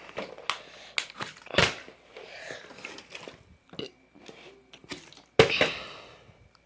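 Plastic water bottle crinkling as it is handled, with scattered taps and knocks. A sharp knock comes about one and a half seconds in, and the loudest comes near the end as the tossed bottle hits the wooden floor and tips over on its side: a flip that fails to land upright.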